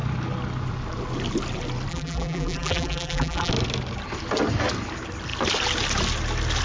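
Striped bass thrashing and splashing against the side of a small skiff as it is brought to hand, with several sharp splashes and knocks over a steady low rumble of wind and water.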